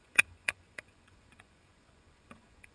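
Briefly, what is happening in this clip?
Scattered raindrops tapping on the GoPro Hero HD's plastic waterproof housing.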